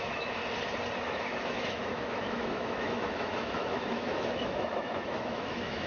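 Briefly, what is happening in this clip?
Freight train of autoballaster hopper wagons rolling past, a steady rumble of steel wheels on rail with a thin high ringing over it.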